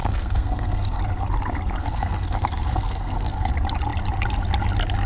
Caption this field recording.
no snow today, but autum cold wind breaze and a little sun. within the green sandy grass of the plain ski slope a small water stream, soundmap international, social ambiences/ listen to the people - in & outdoor nearfield recordings